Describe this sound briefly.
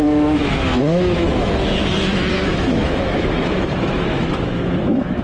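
2024 KTM SX 250 two-stroke motocross engine ridden hard, revving up and dropping back over and over as the throttle opens and shuts around the track.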